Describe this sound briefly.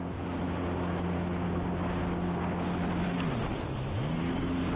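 Yamaha 1800 four-stroke jet ski engine running at speed, its pitch dipping and rising again several times as the throttle is eased and reopened. Water spray and wind rush past the hull.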